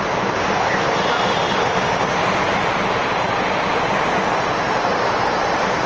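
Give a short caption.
Steady, even street noise of city traffic, with no distinct events standing out.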